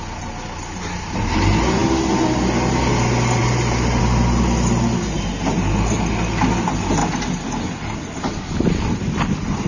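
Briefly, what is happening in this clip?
Diesel engines of a backhoe loader and a tractor running steadily.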